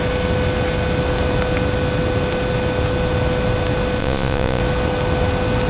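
A steady hum on one held tone over a constant hiss.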